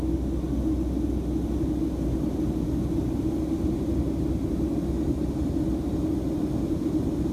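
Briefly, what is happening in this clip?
Steady low rumble of a Boeing 737-700's CFM56-7B jet engines and the rushing air, heard inside the passenger cabin in flight.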